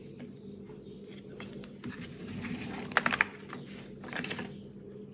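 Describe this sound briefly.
Hands working a 4 mm macramé cord while tying on a lark's head knot: faint rustling and brushing of cord over a woven fibre mat.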